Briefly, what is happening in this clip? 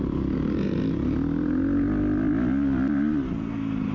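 Enduro motorcycle engine running hard off-road, its revs rising and falling continually with throttle and gear changes, with a clattering rattle alongside.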